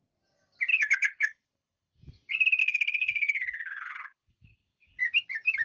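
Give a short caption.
Yellow-vented bulbul singing.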